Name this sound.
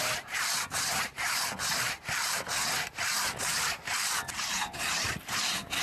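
crosscut saw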